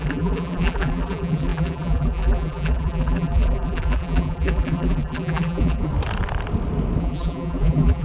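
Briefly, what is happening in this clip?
Wind buffeting the microphone during a moving ride, a steady low rumble with many small clicks and rattles.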